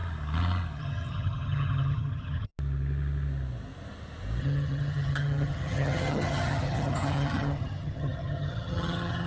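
Four-wheel-drive vehicle's engine revving and easing off as it drives an off-road track. The sound drops out for an instant about two and a half seconds in, then the engine picks up again, with its pitch rising and falling near the end.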